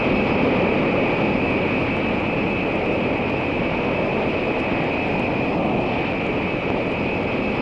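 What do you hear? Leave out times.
B-52 carrier aircraft's jet engines running as it taxis: a steady rush of noise with a high, even whine on top.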